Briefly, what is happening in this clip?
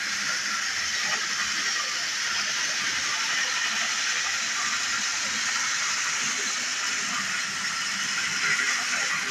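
Motorized toy train running around a plastic track: a steady high whirr of its small motor and gears with the rattle of its wheels and cars, swelling and fading a few times.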